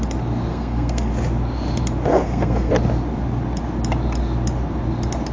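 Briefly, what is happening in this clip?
Computer keyboard being typed on: faint, irregular key clicks in small clusters, over a low hum.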